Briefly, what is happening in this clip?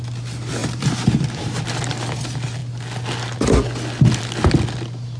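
Packing paper and cardboard crinkling as a leather cowboy boot is handled and lifted from its shoe box.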